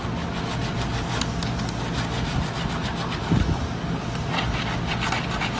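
Flat needle file rubbing along the edges of a freshly cut brass key in a series of quick, light strokes, taking off the burrs left by cutting.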